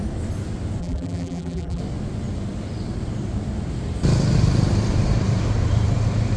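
Steady low rumble of town street traffic. It steps up louder about four seconds in and cuts out for an instant near the end.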